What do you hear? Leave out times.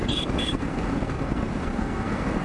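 Motorcycle ride heard on a rider-worn microphone: steady wind rush over the mic with the engine running underneath.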